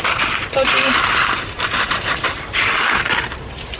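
Dry broad bean seeds shaken out of a paper seed packet into a cupped hand, rattling and rustling in two short bursts, about a second in and again near three seconds.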